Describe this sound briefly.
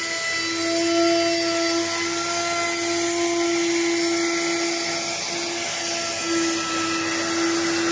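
Handheld trim router with a bearing-guided roundover bit cutting along a plywood edge, a loud steady high whine with cutting hiss.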